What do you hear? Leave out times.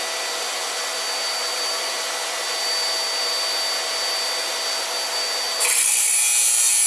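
DeWalt radial arm saw running and cutting half-inch Baltic birch plywood: a loud steady whine over a hiss of blade and wood.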